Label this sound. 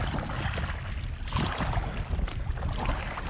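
wind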